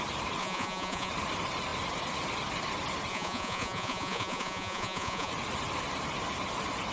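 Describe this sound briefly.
A stream's water running in a steady, unbroken rush, with faint steady high-pitched tones over it.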